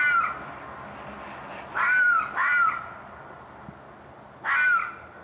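An unidentified animal giving short, screeching cries, five in all: two pairs and then a single one near the end, each bending in pitch. The recordist took it for a fox or coyote in distress.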